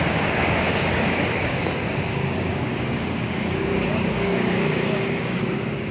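Steady rumble of road traffic, with several short, high bird chirps scattered through it.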